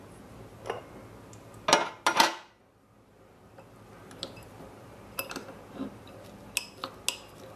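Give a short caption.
Miniature aluminium pots and small kitchen utensils clinking and tapping.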